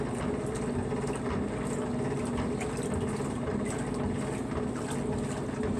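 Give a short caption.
Maytag wringer washer agitating a load in soapy water: steady churning and sloshing over a low, even mechanical hum.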